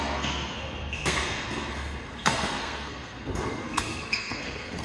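Badminton rackets striking a shuttlecock in a fast doubles rally: a sharp hit about every second. Short shoe squeaks on the court mat come between the hits.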